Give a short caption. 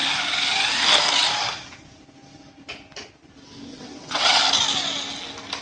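Toy remote-control cars driving on a concrete floor: small electric motors and gears whining, rising and falling in pitch as the cars speed up and turn.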